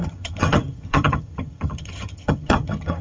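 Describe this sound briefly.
Metal heat-press platen knocking and clanking against its quick-change mount as it is worked into place.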